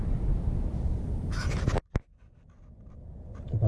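A cloth rag rubbing and wiping over the polished steel head of a rail-section anvil for about two seconds, cutting off abruptly, followed by a single sharp click.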